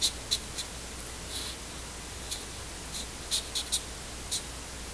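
Felt-tip pen scratching on paper in short, irregular strokes while drawing zigzag resistor symbols.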